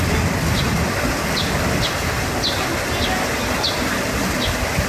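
A small bird chirping repeatedly, short high notes coming about every half second, over a steady low background rumble.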